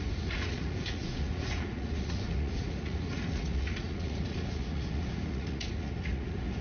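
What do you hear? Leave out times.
Steady low hum of a small lecture room, with half a dozen short, sharp rustles and taps scattered through it.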